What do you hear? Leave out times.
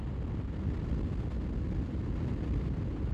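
Steady wind noise buffeting the rider's camera microphone at around 95 km/h, with the KTM 1290 Super Adventure R's V-twin engine and aftermarket Akrapovic slip-on exhaust running underneath at cruise.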